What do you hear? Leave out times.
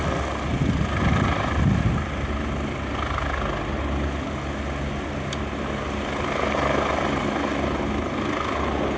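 Agusta A109E Power twin-turbine helicopter hovering and air-taxiing low: steady rotor beat over a high turbine whine.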